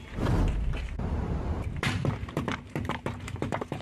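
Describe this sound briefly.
Irregular crunching and sharp cracking of brittle things being crushed.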